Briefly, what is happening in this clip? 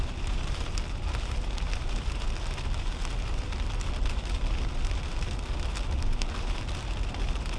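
Rain ticking on a car's windshield over the steady low rumble of tyres on a wet highway, heard from inside the cabin of a 2010 Toyota Camry at highway speed.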